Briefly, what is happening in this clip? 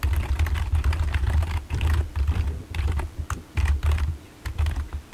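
Typing on a computer keyboard: runs of rapid keystrokes broken by short pauses.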